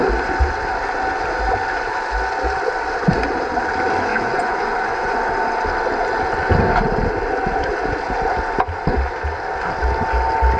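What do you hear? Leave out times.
Sound heard underwater in a swimming pool during an underwater hockey game: a steady hum holding a few constant tones, with bubbling and scattered sharp clicks and low knocks.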